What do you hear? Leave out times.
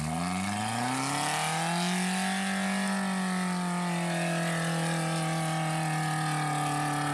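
Engine of an off-road trial vehicle bogged in deep mud, running steadily at low revs.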